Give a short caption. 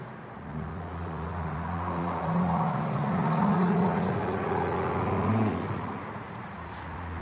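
A 1968 Corvette's 327 small-block V8 running at idle with a low, throaty note.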